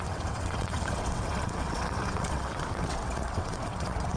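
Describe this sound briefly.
Tomato soup heating in a small saucepan over a BCB solid-fuel block stove, coming up to a simmer with scattered soft pops and ticks, over a steady low rumble.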